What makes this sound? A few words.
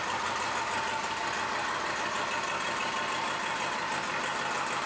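motorcycle engine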